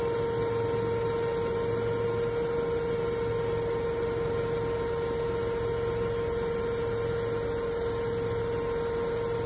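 Westland Lynx Mk7 helicopter in fast forward flight, heard inside the cockpit: a steady high whine over a low drone and constant rushing noise.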